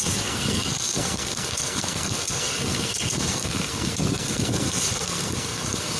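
Sliced onions sizzling and crackling in hot oil in an aluminium kadai, stirred with a metal spatula that scrapes and knocks against the pan, with frequent small pops.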